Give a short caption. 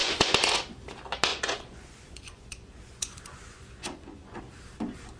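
Scattered clicks, knocks and scraping as a Phillips screwdriver drives the side-panel screw back into a Dell XPS 8300 desktop case.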